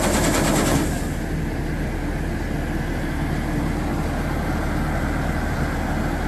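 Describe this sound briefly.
A tracked rice combine harvester's engine running steadily.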